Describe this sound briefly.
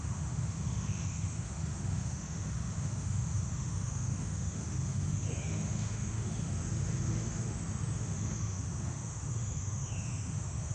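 Steady outdoor background noise: a low rumble and an even, high hiss, with three faint short chirps.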